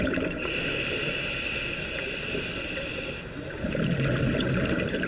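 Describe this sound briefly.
Scuba diver breathing through a regulator underwater.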